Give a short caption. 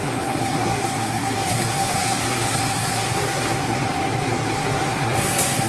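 Barracuda MFU 40/50 E mobile foam unit running steadily with a low hum, while foam hisses from the hose nozzle. The hiss swells and drops back several times as the nozzle is opened and closed.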